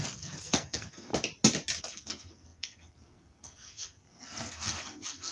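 Rustling and crinkling of foam packing pieces and plastic stretch wrap being handled, broken by a few sharp clicks and knocks, the loudest about a second in, and a short lull near the middle.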